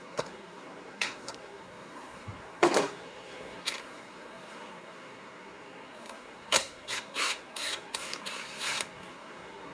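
Hand tools on motorcycle starter hardware, as a lock tab is bent up and its bolt worked out: scattered metallic clicks and taps, then a quick run of clicks and scrapes about seven seconds in. A steady fan hum runs underneath.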